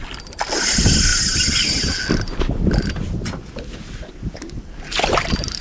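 Spinning reel being wound in, its gears whirring, over heavy wind buffeting.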